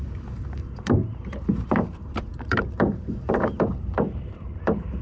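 A run of irregular knocks and thumps on a small fishing boat as an eel is swung aboard on the line, over a steady low wind rumble.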